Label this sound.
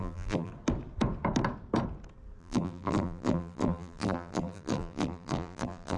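hammer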